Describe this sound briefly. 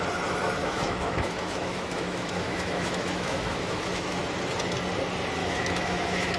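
Tinplate toy electric train running on metal track.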